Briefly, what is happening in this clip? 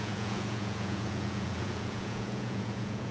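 Inboard diesel engines of big sportfishing boats running at speed through an inlet, over the rush of wake, spray and surf.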